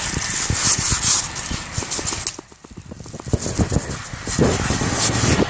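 Irregular crackling and rustling of dry leaves with small knocks, dipping briefly quieter about halfway through.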